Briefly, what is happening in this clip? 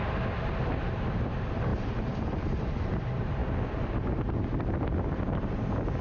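Wind rushing over a microphone mounted on a road bike riding fast, a steady loud low rumble.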